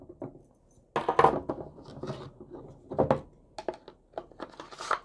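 Clacks and knocks of a two-part plastic lever-type butterfly-valve lockout device being handled and slid apart to take it off the valve lever, with padlock handling. The loudest knock comes about a second in, and a few more follow.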